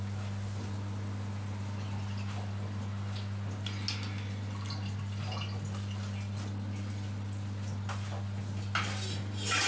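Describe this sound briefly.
A steady, loud low hum runs under everything.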